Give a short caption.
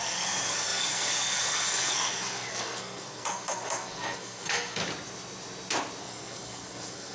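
Floured food sizzling in a pan of very hot palm oil for a sear.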